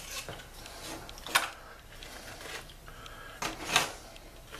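Crisp corn tostada shells being laid into a disposable aluminium foil pan, giving light crackles and clicks of the brittle shells against each other and the foil, with two sharper clicks about one and a half seconds in and near the end.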